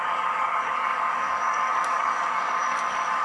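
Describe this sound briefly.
Athearn Genesis HO-scale SD60E model locomotive running on the track, its factory Tsunami 2 sound decoder playing a steady diesel engine sound through the small onboard speaker, with a thin high whine over it. The sound grows slightly louder as it goes.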